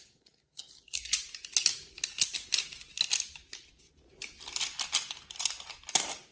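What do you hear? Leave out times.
Many marbles rolling and clattering down the grooved wooden tracks of a HABA marble-run slope, clicking against the wood and each other.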